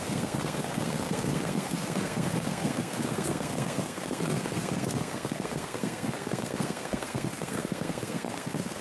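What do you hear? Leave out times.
Steady rain falling on an umbrella overhead and on a wet asphalt road: a dense, even hiss of countless small drop ticks.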